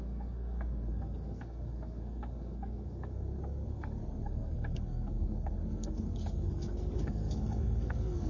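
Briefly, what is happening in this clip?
Car interior noise.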